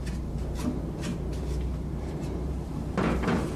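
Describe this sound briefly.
A few clicks and knocks of a cable connector being handled and pushed into the back of a desktop computer.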